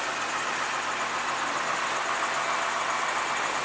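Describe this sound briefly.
Diesel engines of vintage buses driving past one after another.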